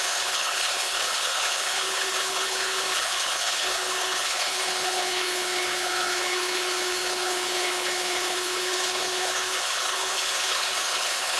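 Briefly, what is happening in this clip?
Plunge router running with a steady high whine.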